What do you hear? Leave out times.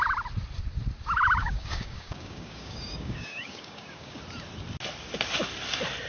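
Domestic geese honking.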